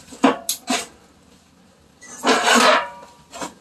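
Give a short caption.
Metal clanks and scrapes from a barrel wood stove as its steel lid is handled and the burning kindling is poked.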